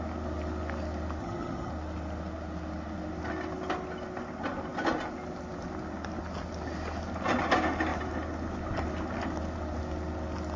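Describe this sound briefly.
Tata Hitachi 220 excavator's diesel engine running steadily with a low drone as the machine digs into rocky earth.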